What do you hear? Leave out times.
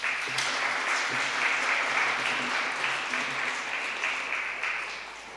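Audience applauding.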